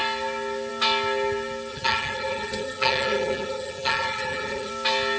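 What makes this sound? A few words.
church bell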